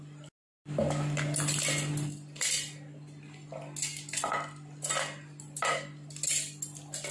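Fried radish slices, dal and dried red chillies being scraped with a wooden spatula from a pan into a stainless-steel mixer-grinder jar: a run of irregular clatters and clinks as the pieces hit the metal.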